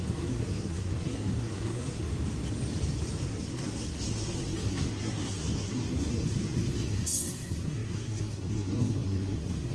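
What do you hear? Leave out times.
Norfolk Southern intermodal freight train's double-stack well cars rolling past close by: a steady, loud rumble of steel wheels on rail.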